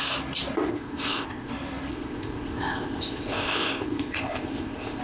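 Instant pancit canton noodles slurped into the mouth in noisy bursts, the loudest at the start and another about three and a half seconds in, with a few light clicks in between.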